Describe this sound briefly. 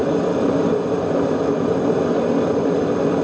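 Propane-fired metal-melting furnace's burner running at full flame: a steady, loud, even noise that does not change, while aluminum cans melt in the crucible.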